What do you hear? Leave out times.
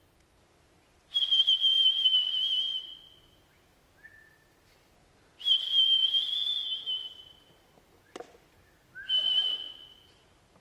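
Improvised mouth sounds.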